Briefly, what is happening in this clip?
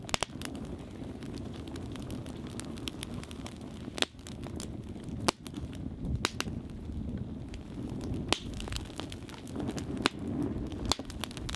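A fire of burning paper in a metal fire pit, crackling with irregular sharp pops and snaps over a steady low rush of flame.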